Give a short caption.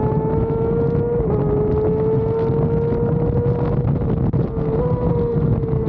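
Yamaha R6 inline-four sport bike engine under racing load from on board.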